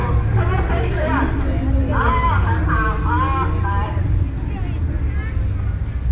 Zhongshan Park, Luodong Township - Story House
Story House, in the Park
Yilan County, Taiwan, 27 July 2014, 19:53